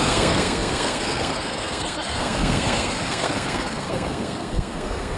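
Sea swell breaking and washing over shore rocks, a rush of white water that eases off over a few seconds.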